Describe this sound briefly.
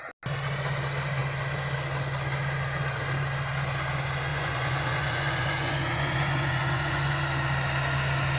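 Tracked combine harvester running steadily with a constant low engine hum.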